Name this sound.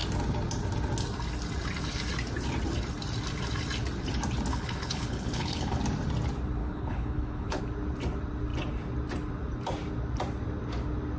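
faucet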